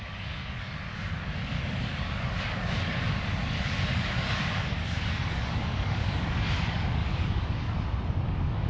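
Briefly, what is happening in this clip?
Twin-engine jet airliner taking off and climbing overhead.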